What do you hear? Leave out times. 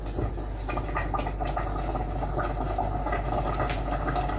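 Cassava leaf sauce simmering in a covered stainless steel pot, a steady soft bubbling.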